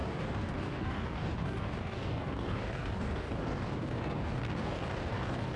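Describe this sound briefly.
Open-cockpit Seven-style sports car at speed, heard from an onboard camera: the engine running hard under heavy wind buffeting on the microphone.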